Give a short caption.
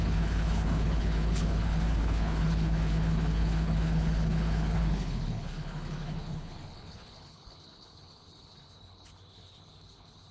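Kubota compact tractor's diesel engine running steadily, with a few faint knocks.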